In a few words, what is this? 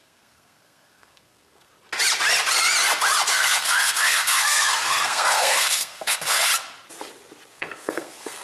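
foam sprayer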